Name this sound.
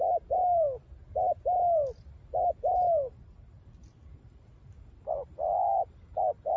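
spotted dove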